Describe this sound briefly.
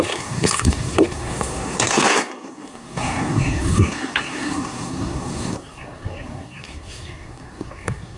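Chopped goat lungs in water being stirred in a large aluminium pot with a metal ladle: wet sloshing and squelching, with frequent clicks and scrapes of the ladle against the pot.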